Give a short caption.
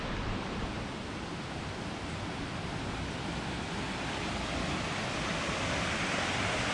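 Waterfall rushing.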